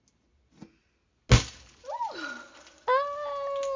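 A 24-inch latex balloon inside a paper-mâché shell, pricked with a pin through tape, bursts with one sharp bang about one and a half seconds in instead of leaking slowly. A startled cry that rises and falls follows, then a held vocal cry near the end.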